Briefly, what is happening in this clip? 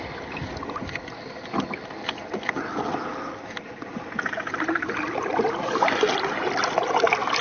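Kayak paddle dipping and splashing in the water, with drips and a few small irregular knocks.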